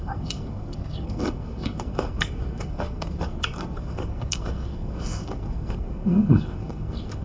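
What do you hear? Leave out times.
A person chewing and biting crunchy raw vegetables close to the microphone: irregular wet crunches and mouth clicks.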